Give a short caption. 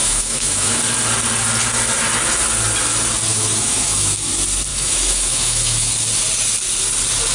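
Green peppers and tomato halves sizzling steadily on an electric sac griddle.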